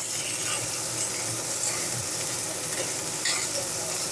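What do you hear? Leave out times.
Potato and aubergine pieces sizzling as they fry in hot mustard oil in a kadai, stirred with a metal spatula.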